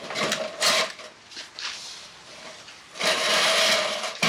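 Galvanised steel capping on top of a block wall scraping and grating against the wall as it is worked loose and slid along, in several bursts with a metallic ring. The longest burst starts about three seconds in and lasts about a second.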